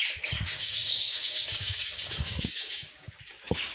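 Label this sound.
budgie chicks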